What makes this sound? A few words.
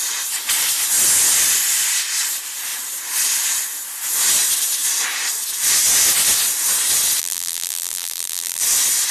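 air blow gun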